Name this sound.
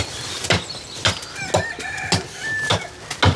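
axe chopping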